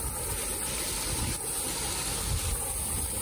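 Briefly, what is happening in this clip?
Steady rushing and splashing of water falling down an artificial rock waterfall into a pool, with low wind rumble buffeting the microphone.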